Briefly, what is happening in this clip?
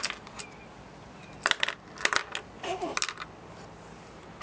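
A toddler tapping at a sliding glass door: light, irregular taps and clicks in small clusters.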